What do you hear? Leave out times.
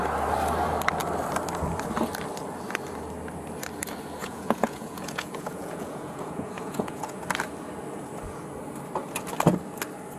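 Handling noise: scattered clicks, taps and knocks of small items being moved about.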